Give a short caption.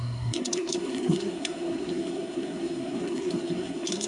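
Scattered light metallic clicks and taps of steel tools and steel pistol parts being handled during disassembly, including a pin punch worked under the frame.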